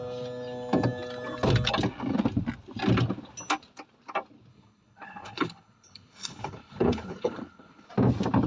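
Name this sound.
fishing reel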